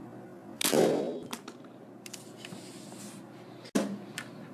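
Buzz Bee flintlock-style spring-plunger dart pistol firing a foam Nerf dart: one sharp snap about half a second in, followed by a few light clicks. A second, softer sharp knock comes about three and a half seconds in.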